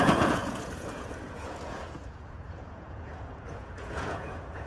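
Losi TEN-SCTE electric RC short-course truck, with a Leopard brushless motor, speeding past close on a gravel driveway. It is loud as it goes by, then fades quickly as it drives away, leaving quieter motor and gravel noise.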